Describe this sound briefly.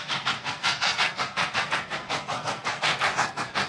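Narrow-gauge K-36 2-8-2 steam locomotive approaching under power.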